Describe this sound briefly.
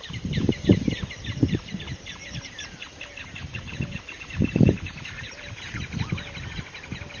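Ringed kingfisher calling.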